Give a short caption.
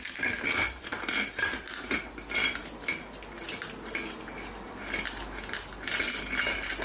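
Irregular metal clinks and knocks from steel motorcycle rear-hub parts being handled and fitted, some ringing briefly.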